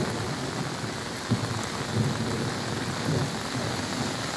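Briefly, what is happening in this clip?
Heavy rain pouring down steadily.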